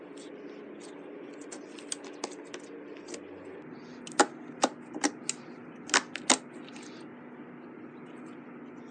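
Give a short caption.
Clear slime mixed with holographic glitter being kneaded and squeezed by hand, giving irregular sharp clicks and pops.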